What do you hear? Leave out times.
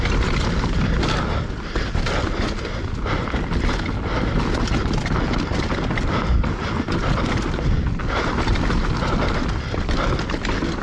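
Hardtail mountain bike riding fast over dry leaves and dirt on singletrack: tyres crunching and chattering over the leaf litter, with a constant rattle and knock of the bike over bumps and a low rumble of wind on the microphone.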